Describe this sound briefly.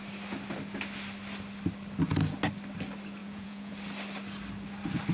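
A steady low hum.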